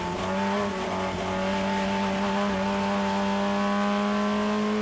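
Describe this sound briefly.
Holden Gemini race car's four-cylinder engine, heard from inside the cabin at racing speed.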